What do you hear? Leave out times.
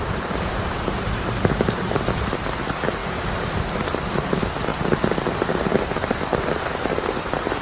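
Rain falling steadily, with many close drops landing as sharp little ticks over an even hiss.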